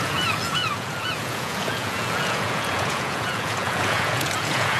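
Waves washing with a steady surf hiss, and birds honking in quick repeated calls, thickest in the first second, then sparser and fainter.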